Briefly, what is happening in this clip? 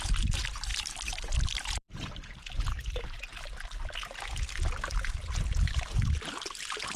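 Water from a hose trickling and pouring, splashing into a bucket and over wet skin.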